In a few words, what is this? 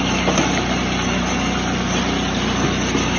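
firewood processor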